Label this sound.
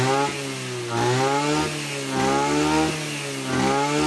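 brush cutter engine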